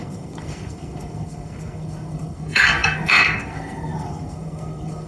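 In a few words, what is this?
dish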